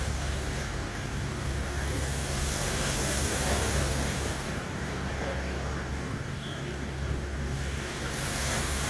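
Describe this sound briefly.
Brush gantry truck wash running on a tractor-trailer.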